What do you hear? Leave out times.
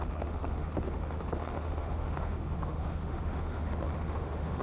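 Light rain pattering.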